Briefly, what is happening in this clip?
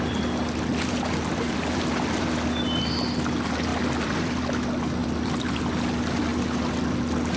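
Small boat under way on a calm lake: its motor runs with a steady hum under the even rush of water along the hull.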